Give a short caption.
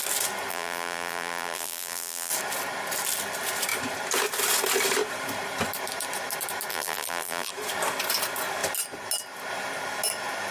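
Wooden spatula and fork clacking and scraping in a frying pan as spaghetti is tossed in garlic and chilli oil.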